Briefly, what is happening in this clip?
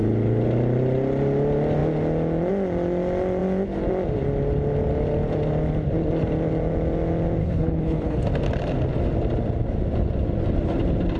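1937 Riley 12/4 Sprite Special's four-cylinder engine heard onboard under racing load, its revs rising and falling several times as it accelerates, brakes and changes gear.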